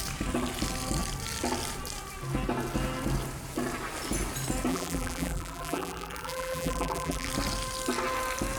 Plaza el Descanso, Valparaíso, Chile - a woman cleans the place
Two women are cleaning up the place after the weekend. The party people at night have left tons of waste, which is a constant source of annoyance to neigbours and the school nearby, who try to keep the place in a good shape.
Región de Valparaíso, Chile, 29 November, ~15:00